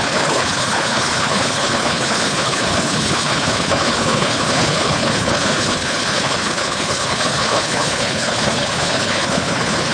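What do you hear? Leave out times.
Stargate S111 automatic rollover car wash gantry running over a car. Low motor tones come first.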